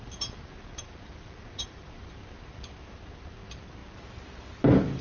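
Light metal clicks of a screwdriver bit being worked against a tight screw in a revolver's steel frame, then one loud, sharp knock with a short ring near the end.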